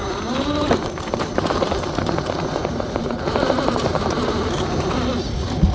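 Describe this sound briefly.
RC rock crawler's brushed 540 electric motor and geared drivetrain whining, the pitch rising and falling with the throttle as it crawls up a rock ledge. Tyres crackle and scrape on the rock and grit.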